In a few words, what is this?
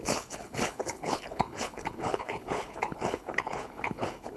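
chewing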